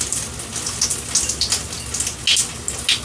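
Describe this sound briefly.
Water dripping and trickling into a sink.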